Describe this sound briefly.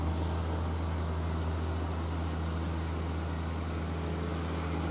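Diesel engine of a Scania P380 heavy tractor unit pulling a crane-laden lowbed trailer slowly uphill, a steady loud drone with no change in pitch.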